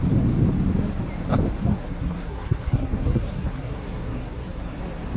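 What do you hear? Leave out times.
City street traffic.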